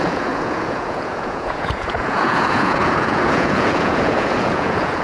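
Sea waves breaking and washing over a rocky shore, the surf swelling louder a little past halfway. Two sharp knocks come just before the swell.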